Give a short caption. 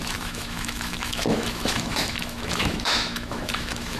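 Irregular knocks, clicks and rustling over a steady low hum.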